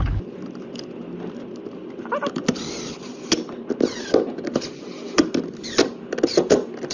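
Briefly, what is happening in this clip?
Plastic tool-housing halves being pressed and knocked together with many small clicks.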